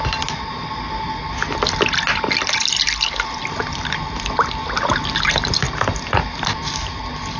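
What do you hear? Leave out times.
Cold broth poured from a sachet into a bowl of sliced acorn jelly.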